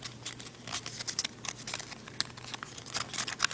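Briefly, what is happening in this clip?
Sheet of origami paper crinkling and rustling as it is folded and creased by hand, in many small irregular crackles over a faint steady hum.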